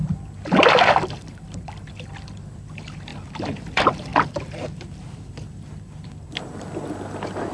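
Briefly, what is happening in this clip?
Hooked carp splashing and thrashing at the water's surface as it is drawn in and landed in a net, with water sloshing. Several sudden splashes come and go.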